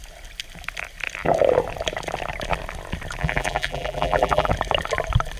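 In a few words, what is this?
water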